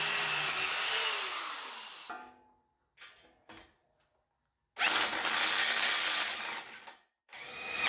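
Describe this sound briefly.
A hammer striking a transfer punch on a steel plate, sharp metal taps in small groups of two to four.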